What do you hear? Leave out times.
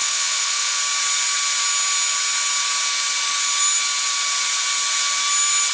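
Shop vacuum running with a steady high motor whine, pulling air through a box of roasted coffee beans to carry off the chaff.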